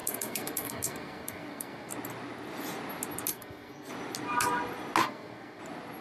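Computer keyboard typing: a quick run of key clicks, then scattered taps, and one louder key or mouse click about five seconds in.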